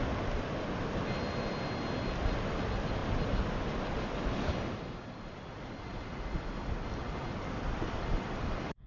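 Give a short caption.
Fast river rapids rushing over rocks, a loud steady wash of water, with wind buffeting the microphone.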